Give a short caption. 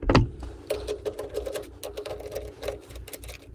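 Socket ratchet clicking in quick runs as the nuts on the snowblower's carburetor studs are backed off.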